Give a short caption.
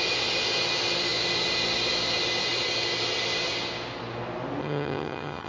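Loud steady hiss of compressed air from the pneumatic debris cannon's air system before a shot.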